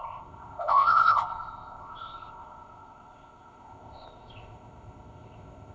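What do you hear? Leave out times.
Common loons calling.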